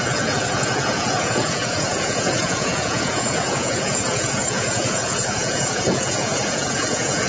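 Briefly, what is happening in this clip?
Sawmill band saw running steadily while sawing bengkirai hardwood into slabs, a dense mechanical noise with a fixed high whine.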